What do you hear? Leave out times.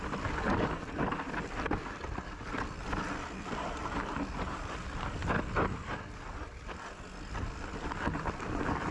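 Enduro mountain bike descending a rough, rocky trail, heard from an action camera on the rider or bike: wind rushing over the microphone, tyres rolling over rocks and gravel, and frequent clattering knocks from the bike.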